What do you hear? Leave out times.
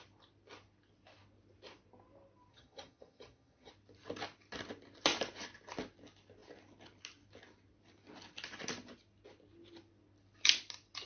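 Close-miked eating by hand: wet chewing of egg biryani, mouth clicks and smacks.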